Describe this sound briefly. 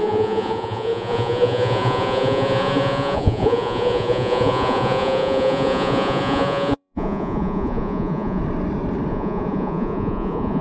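Car engine heard from inside the cabin, its note rising slowly and evenly as the car speeds up along the road.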